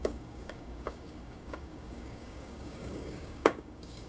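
Light clicks and taps of a scoring stylus and cardstock on a plastic scoring board, about four faint ones in the first two seconds and one sharp, louder click near the end.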